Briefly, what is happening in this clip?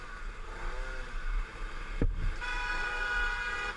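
Motor scooter engine running hard, its pitch rising and falling repeatedly as the throttle is opened and closed, over heavy wind noise.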